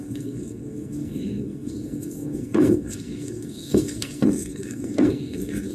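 Four short, sharp clicks and crackles between about three and five seconds in as hands fold and press stiff plastic gift ribbon into a bow, over a faint steady background hum.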